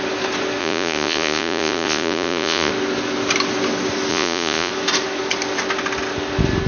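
Brother MFC printer printing a page: a steady mechanical hum with scattered ticks and clicks as the sheet feeds through. A few heavy low thumps near the end.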